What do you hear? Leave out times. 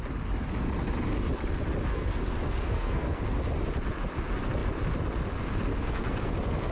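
Steady wind noise on the microphone with the rumble of a mountain bike rolling down a dirt trail.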